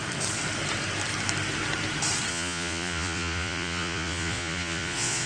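White catfish grilling on a wire rack over charcoal: a steady sizzling hiss as their fat drips onto the coals, flaring up briefly a few times.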